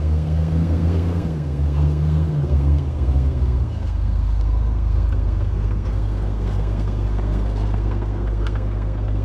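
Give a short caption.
Diesel engine of a heavy tandem-axle dump truck labouring up a steep dirt slope.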